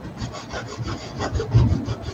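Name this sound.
paintbrush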